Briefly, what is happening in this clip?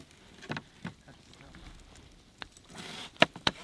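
Kitchen knife cutting vegetables on a plastic cutting board: irregular knocks of the blade against the board.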